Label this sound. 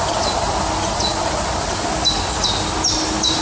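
songbird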